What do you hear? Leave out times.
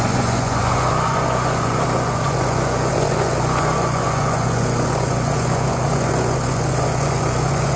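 13-horsepower high-pressure washer engine running steadily under load, with the hiss of its high-pressure water jet spraying against plywood.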